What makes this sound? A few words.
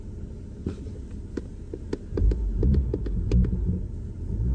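car engine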